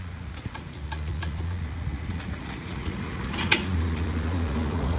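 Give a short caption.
Diesel engine idling with a steady low rumble.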